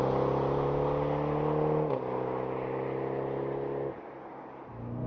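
BMW Alpina B8 Gran Coupe's 4.4-litre twin-turbo V8 accelerating hard away, its note rising, dipping at an upshift about one and a half seconds in and then rising again. The sound drops away about three and a half seconds in, and a steadier engine note returns near the end.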